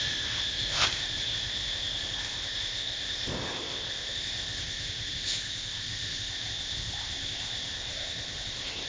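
A steady, high-pitched drone of insects, with a low rumble under it. One sharp click about half a second in.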